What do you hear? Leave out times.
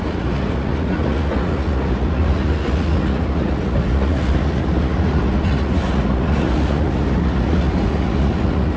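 Freight train cars rolling past, a steady rumble of wheels on rail with occasional clanks and a few brief high-pitched wheel squeals.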